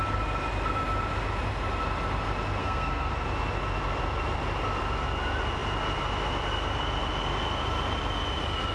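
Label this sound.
diesel locomotive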